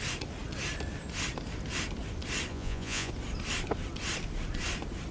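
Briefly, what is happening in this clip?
Hand pump inflating an inflatable stand-up paddle board.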